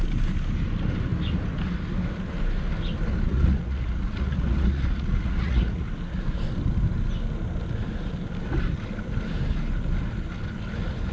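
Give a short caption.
Riding noise from a bicycle on the road, picked up by an action camera: wind rumbling on the microphone and tyre and road noise.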